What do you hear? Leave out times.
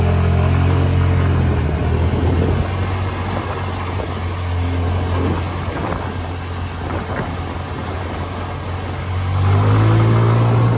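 A 2021 Hammerhead go-kart's engine running under throttle as the kart drives along.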